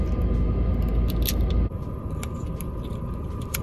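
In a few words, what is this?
air freshener case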